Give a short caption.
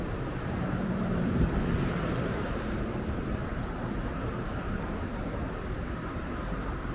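Road traffic: engines of vehicles driving past on the road, a steady hum and tyre hiss.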